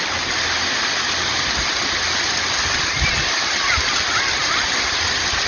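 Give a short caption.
Small waterfall splashing steadily down a granite rock face, an even rush of water.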